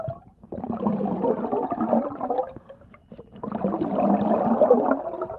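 A domestic cat purring close to the microphone, in bouts of one to two seconds with short pauses between breaths.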